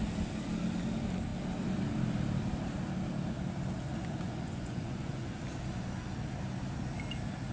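Diesel engine of a road roller running steadily with a low, even drone as the roller moves off.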